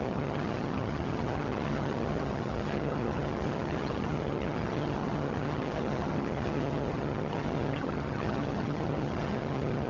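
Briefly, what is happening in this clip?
Ocean surf breaking on the beach and washing up the sand, a steady rush with no pauses. Wind buffets the microphone underneath it.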